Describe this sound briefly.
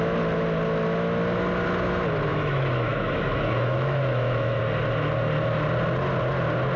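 358 small-block V8 dirt modified engine at racing speed.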